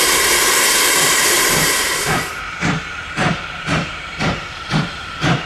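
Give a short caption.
LSWR T9 4-4-0 steam locomotive.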